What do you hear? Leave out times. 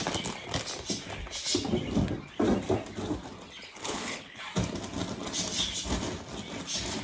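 Food packages and containers being handled and put back into a refrigerator: irregular rustling with scattered light knocks and clatters.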